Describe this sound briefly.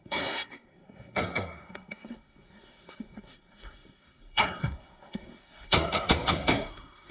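Metal spoon clinking and scraping in a small steel pot, with mugs and utensils clattering on a metal hob and counter in several short bursts.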